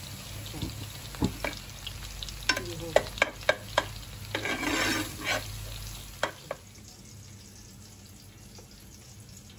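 Spoon stirring and scraping tomato sauce in a pan, with sharp clinks against the pan and a longer scrape about four to five seconds in. A low background hum drops away about six seconds in.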